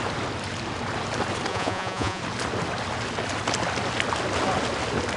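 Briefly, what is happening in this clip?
Creek water running.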